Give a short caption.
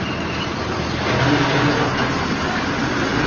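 Bus engine running.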